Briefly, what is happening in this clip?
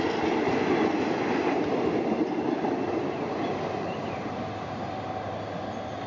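Passenger train coaches rolling past close by, their wheels running on the rails in a loud steady rumble.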